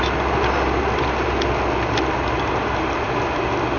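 Steady engine and road noise of a moving vehicle, with a low hum and a few faint, irregular clicks.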